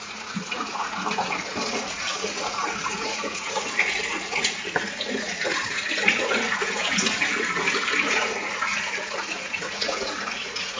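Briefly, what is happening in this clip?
Water splashing and churning steadily at the surface of a pond packed with fish, with many small splashes.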